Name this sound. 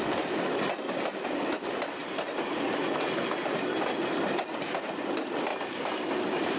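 train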